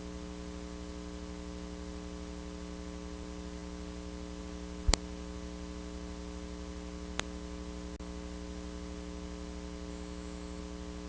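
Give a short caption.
Steady electrical mains hum with a faint hiss, broken by four sharp clicks scattered through it.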